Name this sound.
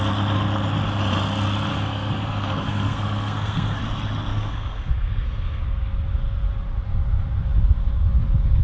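tractor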